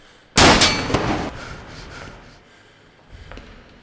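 A sudden loud bang with a metallic ring about half a second in, followed by a smaller second hit and a fading ring-out.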